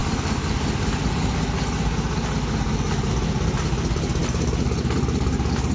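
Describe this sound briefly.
Engine of a drag-race Chevrolet Vega, a V8 swap, idling loudly and steadily.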